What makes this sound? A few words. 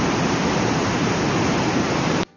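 stream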